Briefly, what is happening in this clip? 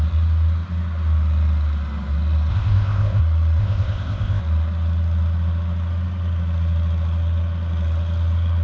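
Komatsu D31 crawler bulldozer's diesel engine running steadily with a low hum as it pushes dirt.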